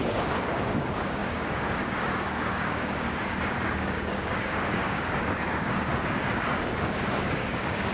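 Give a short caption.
Wind buffeting the microphone of a moving motorcycle, a loud, steady rush.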